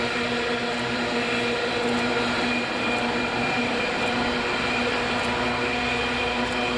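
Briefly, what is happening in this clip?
Diesel freight locomotive engines running steadily, a loud, even drone of fixed pitch.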